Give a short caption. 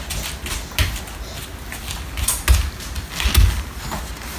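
Scattered light clicks and knocks of small hands on a metal wire pet pen.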